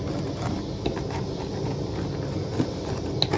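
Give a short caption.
A pizza wheel cutter rolling through flatbread crust on a wooden board, with scattered clicks and knocks as the blade meets the board.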